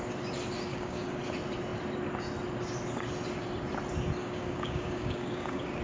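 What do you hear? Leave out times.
Outdoor ambience: insects keep up a steady high trill.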